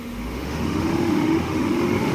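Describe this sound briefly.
A heavily loaded Ashok Leyland multi-axle truck's diesel engine labouring at low speed through a tight hairpin bend, growing slowly louder as it comes round.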